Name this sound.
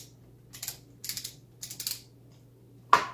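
screws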